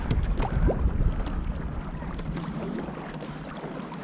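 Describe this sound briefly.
Kayak paddle strokes and dripping, splashing water on a calm river stretch, recorded close up from the boat, with many small splashes and clicks.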